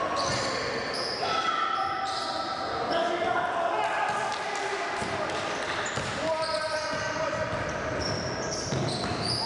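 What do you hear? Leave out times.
Indoor basketball game: a basketball bouncing on the gym floor as players dribble, with voices in the echoing hall throughout.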